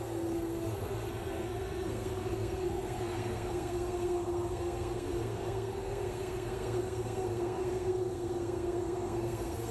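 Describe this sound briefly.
BNSF covered hopper grain cars rolling past on steel rails, a loud, steady rumble.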